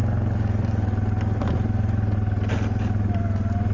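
2007 Yamaha Kodiak ATV's single-cylinder engine running steadily as the machine drives along, with a faint steady whine above it. A brief hiss comes about two and a half seconds in.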